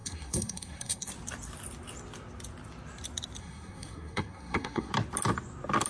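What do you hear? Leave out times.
Hand ratchet with a Torx socket clicking as the tail light's T30 screws are tightened.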